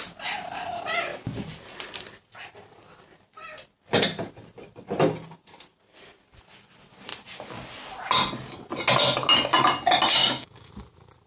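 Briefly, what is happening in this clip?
Domestic cats meowing again and again, demanding breakfast, with a few sharp clicks and clinks among the meows.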